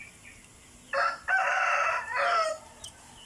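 A rooster crowing once, starting about a second in and lasting about a second and a half, in three parts with a long held middle.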